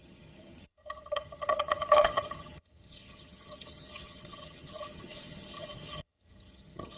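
Whole spices and almonds dry-roasting in a pan, stirred with a silicone spatula: dry rattling and light scraping of seeds on the pan, with a louder run of clinks from about one to two and a half seconds in.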